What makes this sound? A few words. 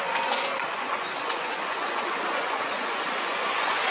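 insect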